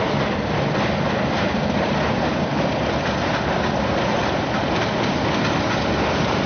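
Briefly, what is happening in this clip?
Diesel locomotive hauling a long train of loaded coal hopper wagons, growing steadily louder as it approaches and draws level. Engine noise and a dense clatter of wagon wheels on the rails.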